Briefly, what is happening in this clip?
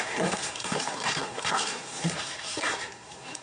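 A box cutter slitting the packing tape on a cardboard box, with the cardboard flaps and tape being handled.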